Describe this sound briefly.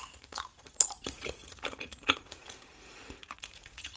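Close-miked chewing of honey jelly squeezed from its bottle, with many short sharp clicks of the mouth.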